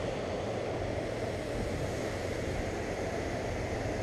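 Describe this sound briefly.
Steady rush of river water pouring over a low dam and running over rocks, an even noise that holds at one level throughout.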